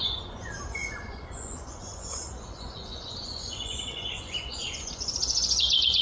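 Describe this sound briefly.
Birds singing outdoors.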